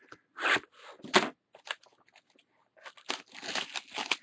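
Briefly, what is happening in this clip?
Card-box packaging being handled and torn open: crinkling and tearing of plastic wrap and card.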